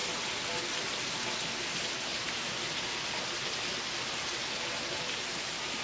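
Heavy rain pouring down steadily, an even hiss with no letup.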